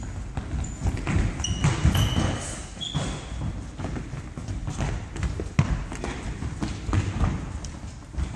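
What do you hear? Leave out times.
Indoor football on a wooden gym floor: repeated ball kicks and thuds with running footsteps, echoing in a large hall.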